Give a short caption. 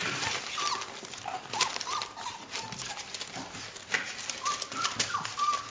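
Four-week-old whippet puppies whining in clusters of short, high cries, hungry while their mother eats just out of reach. Between the cries, newspaper rustles and crinkles under their paws as they scramble against the plywood wall.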